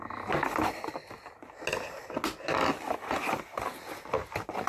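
Toy figure packaging being handled and pulled at: irregular rustles, scrapes and clicks as the pieces are worked out of the box.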